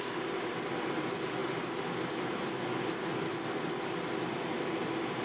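Gourmia air fryer's touch control panel beeping once for each press as the cooking time is stepped up: eight short, high beeps, about two a second, from about half a second in. Underneath is a steady fan hum.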